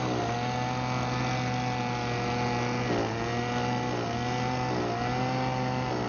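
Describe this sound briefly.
A chainsaw used for cutting the ice runs continuously.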